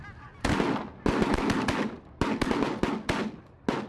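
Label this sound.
geese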